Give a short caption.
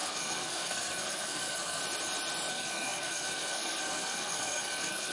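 Eurocopter AS365 N2 Dauphin helicopter running on the ground, its twin Turbomeca Arriel turboshaft engines giving a steady high turbine whine over the rush of the turning main rotor.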